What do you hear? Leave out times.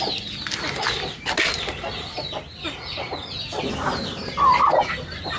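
Backyard chickens.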